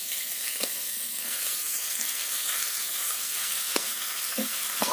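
Raw pork pieces sizzling in a dry, preheated iron kadai with no oil: a steady loud hiss, with a few soft knocks as more pieces drop into the pan.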